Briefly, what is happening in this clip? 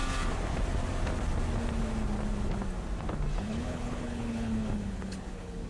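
BMW E30 race car's inline-six engine under hard acceleration, revs climbing.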